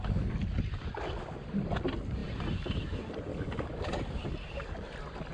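Wind buffeting the microphone over open sea, with water washing against the boat, while a spinning reel is cranked under load, playing a hooked fish.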